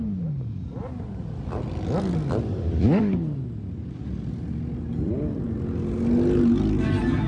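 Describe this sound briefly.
Sport motorcycles passing close by one after another, each engine note dropping in pitch as it goes past.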